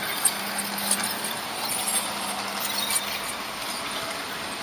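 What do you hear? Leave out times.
Märklin HO-scale model train running along its track.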